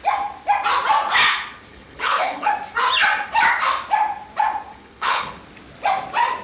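Labrador puppies barking and yipping: short, high barks in quick runs of several a second, with brief lulls about one and a half seconds in and near the end.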